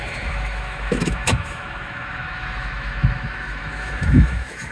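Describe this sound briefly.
Low rumble of a vehicle engine.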